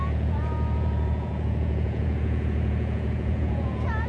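Boat engine running steadily at idle, a low, even rumble.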